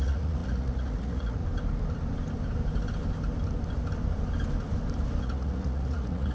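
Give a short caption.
Steady engine and tyre rumble heard from inside a vehicle's cabin while it drives along a paved road.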